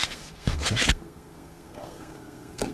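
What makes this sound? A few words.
clothing rustle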